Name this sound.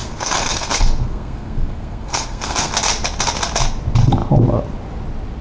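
puzzle cube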